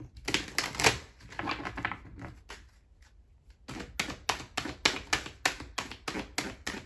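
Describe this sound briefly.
A deck of oracle cards shuffled by hand.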